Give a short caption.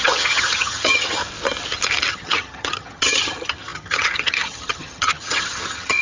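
A flat metal spatula stirring crab curry in a metal wok, scraping and clicking against the pan many times. Under it.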